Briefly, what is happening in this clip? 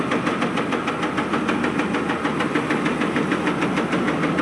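Tractor-powered rice mill running steadily: the tractor's engine drives the huller's belts and pulleys, giving a loud, unbroken mechanical din with a fast, fine rattle.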